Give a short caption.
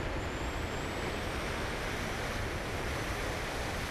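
Airflow rushing over a camera mounted on a Diamond 1800 aircraft in flight.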